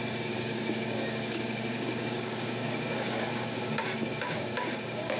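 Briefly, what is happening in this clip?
Metal spoon and fork clinking and scraping against a ceramic plate.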